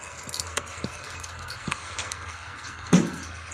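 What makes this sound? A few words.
knock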